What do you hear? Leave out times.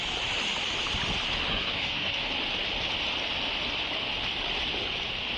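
Rushing floodwater from heavy rain, a steady noisy torrent.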